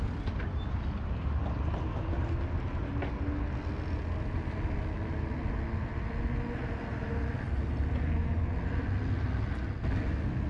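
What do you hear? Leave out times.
Steady low rumble of wind buffeting the camera microphone and road noise while riding an electric mountain bike, with passing traffic, and a few brief clicks.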